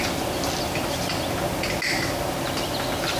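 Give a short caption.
Light knocks and clicks of hands working at the back of a car headlight housing, fitting the bulb and its wiring, over a steady low hum.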